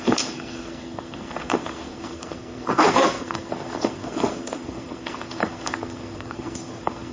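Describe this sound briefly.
Leather handbag being handled and unzipped: scattered soft clicks and rustles.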